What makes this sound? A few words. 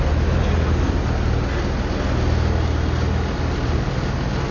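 car engine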